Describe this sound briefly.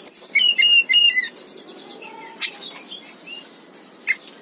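Oriental magpie-robin (kacer) singing: short phrases of clear whistles and sharp chirped notes, some phrases repeated.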